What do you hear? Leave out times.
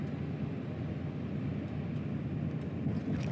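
Truck driving at steady speed on a wet motorway: an even drone of the diesel engine and tyre noise, holding a constant pitch.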